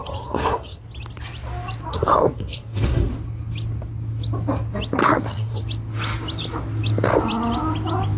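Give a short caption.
Mother hen clucking in short, irregular clucks over her newly hatched chicks, with the chicks' high peeps in between.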